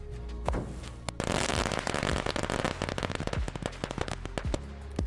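Small 'XXL Crazy Balls' firework catching about a second in, burning with a loud fizzing hiss and a rapid, irregular run of crackling pops that keeps going.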